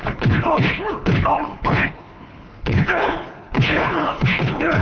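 Martial-arts film fight sound: a series of heavy punch and body-impact thuds, roughly one a second, with men's grunts and shouts of effort and pain.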